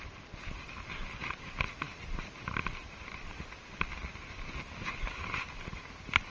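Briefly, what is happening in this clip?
Footsteps moving along a dirt trail strewn with dry leaves: a steady run of uneven crunches and knocks.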